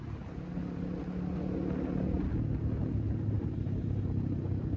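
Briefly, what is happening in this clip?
Kawasaki D-Tracker 250's single-cylinder engine running on the move, its pitch climbing and dropping several times as the rider opens the throttle, shifts and eases off.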